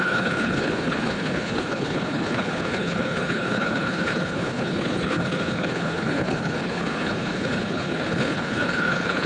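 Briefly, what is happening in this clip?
Motorcycle cruising at road speed, its engine running steadily under a constant rush of wind and road noise.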